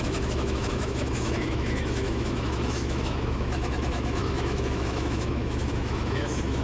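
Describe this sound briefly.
A brush scrubbing paint into cloth in small circular strokes: faint, continuous scratchy rubbing with a few light ticks, over a steady low hum.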